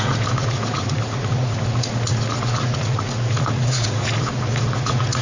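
Wooden popsicle stick stirring resin in a small plastic cup, scraping and tapping against the cup in light, irregular clicks.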